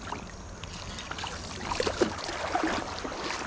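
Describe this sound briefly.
Shallow creek water splashing in a few short bursts as a big brown trout is landed by hand, over the steady flow of the stream.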